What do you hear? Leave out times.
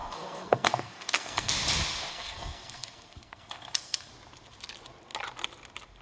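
Rustle and footsteps of a player moving fast with gear, in two rushing stretches.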